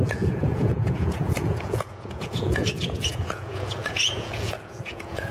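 Pickleball rally: paddles striking the hollow plastic ball back and forth, a string of sharp pocks about once or twice a second.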